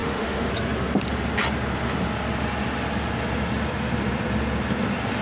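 Steady rushing hum of airliner cabin noise inside a Boeing 787's crew rest bunk compartment, even in level throughout, with a couple of small clicks a little over half a second in.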